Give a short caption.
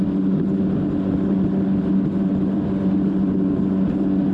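Yamaha WaveRunner jet ski's engine running at a steady speed, with the hiss of water under the hull.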